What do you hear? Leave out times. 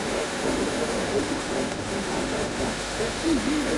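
Indistinct distant voices of players calling and chatting across an open cricket field, over a steady low hum.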